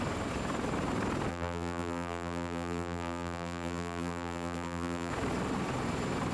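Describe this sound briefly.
CH-53E Super Stallion heavy helicopter hovering low and settling onto a ship's flight deck. Its rotor and three turboshaft engines make a loud, steady noise with a thin high whine on top.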